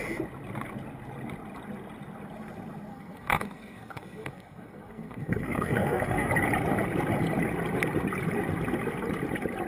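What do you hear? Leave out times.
Scuba regulator exhaust bubbles as a diver breathes out underwater, in three long bubbling bursts with quieter stretches of breathing in between, heard through the camera's underwater housing. One sharp click sounds between the first two bursts.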